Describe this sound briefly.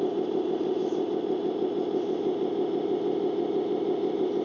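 Steady whine from an RC rock crawler's electric motor and four-speed gearbox as the model drives slowly in its lowest speed.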